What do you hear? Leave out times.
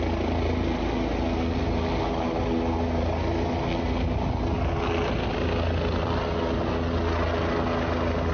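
A motor engine running at a steady, even drone.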